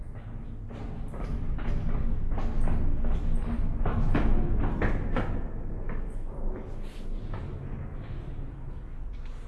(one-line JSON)
{"title": "R. Marquês de Ávila e Bolama, Covilhã, Portugal - Binaural", "date": "2018-03-21 17:45:00", "description": "Workshop Criação de paisagens sonoras para documentário.", "latitude": "40.28", "longitude": "-7.51", "altitude": "625", "timezone": "Europe/Lisbon"}